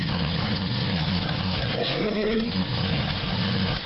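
Chicken and vegetable stir-fry sizzling steadily in a pan, with faint scattered ticks and pops.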